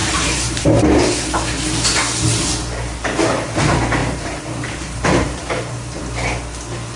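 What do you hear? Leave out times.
Minced garlic sizzling in hot oil in a metal wok, with a spatula scraping and knocking against the pan as the garlic is stirred.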